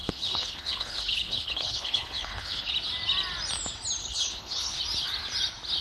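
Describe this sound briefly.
Many birds chirping and twittering together in a continuous chatter.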